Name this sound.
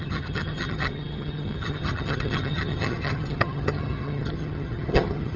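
grater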